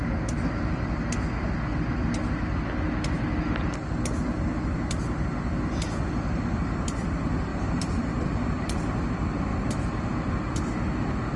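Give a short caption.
Diesel locomotive engine running with a steady low rumble as the unit moves slowly past.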